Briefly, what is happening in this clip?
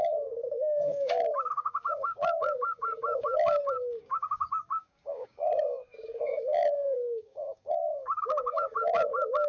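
A layered recording of dove calls: spotted dove, ringneck dove and zebra dove.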